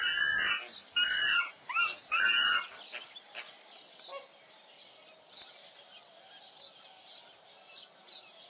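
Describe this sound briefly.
A monkey giving a quick run of four short, harsh calls.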